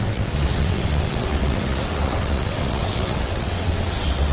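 Boeing 747 jet engines heard as a steady low rumble with hiss on landing approach, mixed with wind buffeting the microphone.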